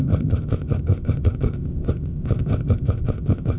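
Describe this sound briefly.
AR-15-style airsoft rifle firing long full-auto bursts of rapid, evenly spaced shots, with a steady low hum under the firing.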